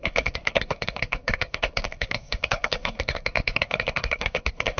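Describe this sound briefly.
Steady fast typing on a GMK87 mechanical keyboard fitted with Leobog Graywood V4 switches and Cherry-profile dye-sub PBT keycaps.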